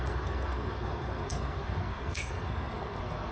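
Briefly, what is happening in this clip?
Fox Knives Baby Core mini liner lock folding knife being opened and closed by hand.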